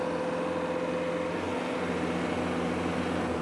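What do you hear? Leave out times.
Doosan D24 four-cylinder common-rail diesel in a Bobcat S530 skid steer running at speed under hydraulic load.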